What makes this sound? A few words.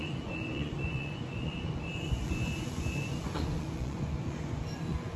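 electric train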